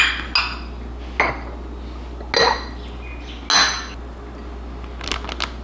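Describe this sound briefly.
Light clinks and taps of a utensil against small ceramic dishes, some ringing briefly, as grated ginger and crushed garlic are scraped into a zip-top bag of chicken.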